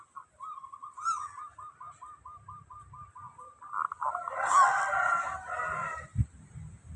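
Zebra dove (perkutut) cooing in a rapid rolling series of short, even notes, about seven a second: the 'mendoro' trill. About three and a half seconds in, a louder, longer call of about two seconds overlaps it. Two low thumps follow near the end.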